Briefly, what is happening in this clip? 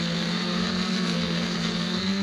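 X550AIOP quadcopter's electric motors and propellers running, heard through the camera mounted on the craft itself.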